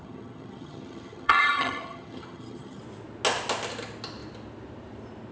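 Stainless steel saucepan and pouring cup knocking on a portable gas stove's metal grate: two sharp metallic clanks with ringing, about two seconds apart, the second followed by a brief rattle. A faint hiss of sugar pouring into the pan is heard at the start.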